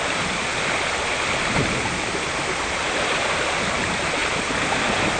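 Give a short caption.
Steady rushing and splashing of water churned up in a boat's wake.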